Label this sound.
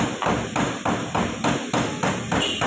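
hammer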